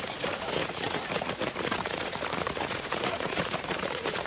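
Footsteps of a crowd of children running on a dirt track, a dense, steady patter of many feet.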